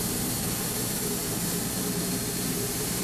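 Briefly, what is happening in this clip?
Steady steam hiss and rumble in the cab of steam locomotive Wab 794.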